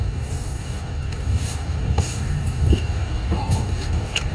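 Macaques giving a few thin, high calls: short upward squeaks about two and three seconds in, then a brief arched coo a little later, over a steady low rumble and faint scattered ticks.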